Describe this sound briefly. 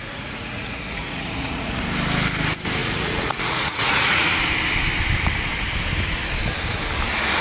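Heavy rain and the wet-road noise of a moving motorcycle.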